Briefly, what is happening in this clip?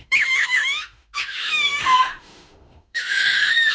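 Dogs barking and yelping.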